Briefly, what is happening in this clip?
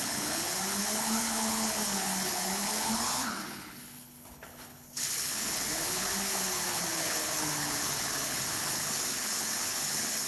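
Air-powered orbital sander with a 150-grit disc sanding a plastic bumper, its whine rising and falling in pitch as it is pressed on and eased off, over a steady air hiss.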